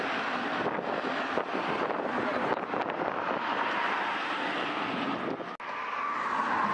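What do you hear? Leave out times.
Freight rail traffic in a yard: cars and CN GE Dash 8 locomotives rolling over the tracks, a steady loud rumble of wheels on rail.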